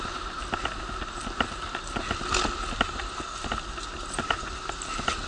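Wheelchair rolling over paving: a steady hum with a held whine, broken by frequent irregular clicks and rattles.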